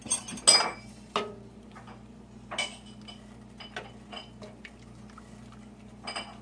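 Wooden spatula stirring corn flour into cold water in a stainless-steel pot, knocking and scraping against the metal with irregular ringing clinks, the loudest about half a second in.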